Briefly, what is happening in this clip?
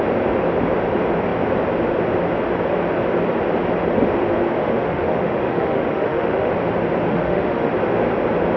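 Steady, unchanging machinery-like noise of a railway station platform.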